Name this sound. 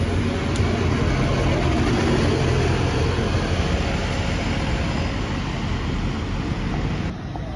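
bus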